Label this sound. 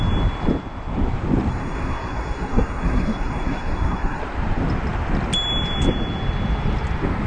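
bicycle bell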